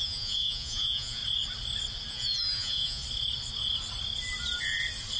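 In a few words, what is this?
cricket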